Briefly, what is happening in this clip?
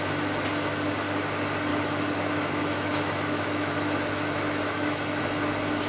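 Microwave oven running while heating pudding mixture: a steady, unchanging hum with a clear held tone over an even hiss.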